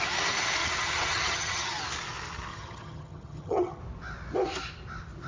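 Bauer 20V cordless electric chainsaw running and cutting through a small branch for about two seconds, then its motor whine falling as it spins down. From about three and a half seconds in, a crow caws four times, about a second apart.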